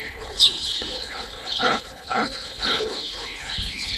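A few short, faint growls from a dog, around the middle. Otherwise near silence.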